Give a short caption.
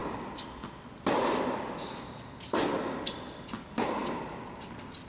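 Tennis rally in a large indoor hall.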